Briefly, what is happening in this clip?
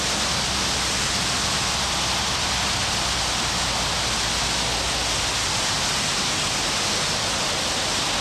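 Loud, steady wind rush over a wing-mounted camera on a Bücker Jungmann biplane in flight, with the engine's low drone underneath.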